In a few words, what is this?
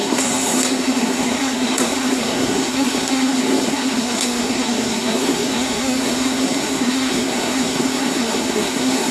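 TIG welder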